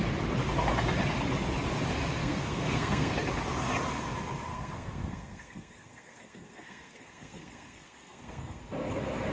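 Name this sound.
train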